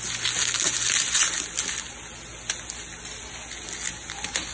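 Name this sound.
plastic wrap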